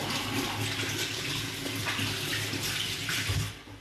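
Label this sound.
water tap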